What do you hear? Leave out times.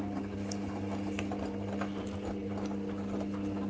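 Hoover Nextra front-loading washing machine turning its drum in the wash, the motor humming steadily while a load of wet towels tumbles and sloshes with a scatter of small knocks.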